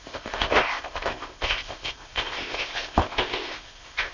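Footsteps and light knocks as a person crosses a room and opens a wooden door: a string of irregular sharp taps and clicks.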